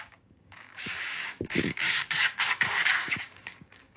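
Clear protective plastic film being peeled off a PC case's glass side panel: a crackling, tearing hiss that breaks off briefly just after the start, then runs again for about two and a half seconds.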